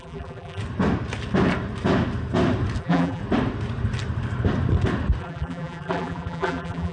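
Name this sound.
footsteps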